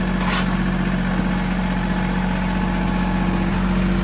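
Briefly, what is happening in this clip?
Mahindra 1626 compact tractor's three-cylinder diesel engine running at a steady speed, with a couple of brief clicks along the way.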